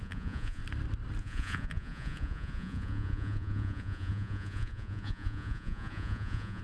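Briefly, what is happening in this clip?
Jet ski engine running steadily.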